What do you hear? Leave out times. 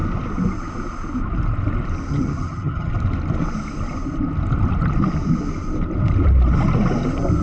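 Underwater sound heard through a camera housing: a low, churning rumble and gurgle of water and a diver's exhaust bubbles, with a steady high tone beneath it.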